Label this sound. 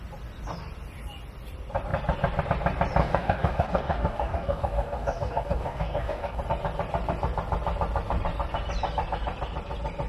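engine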